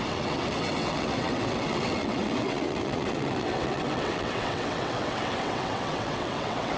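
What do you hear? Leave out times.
EF210 electric locomotive hauling a long container freight train passing at speed: a loud, steady rumble and rattle of wagon wheels on the rails.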